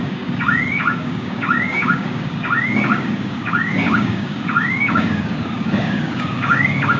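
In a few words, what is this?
car alarm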